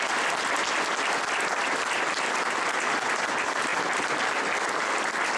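A room full of people applauding, a dense steady patter of many hands clapping.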